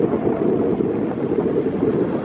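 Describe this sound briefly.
Steady, loud wind rumble buffeting the microphone while riding along a road at speed.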